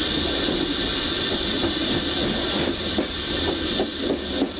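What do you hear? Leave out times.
Passenger train running along the track, heard from the rear of the train: a steady rumble and hiss of wheels on rails, with occasional knocks over rail joints.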